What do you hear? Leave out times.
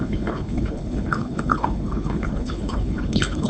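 A person chewing food.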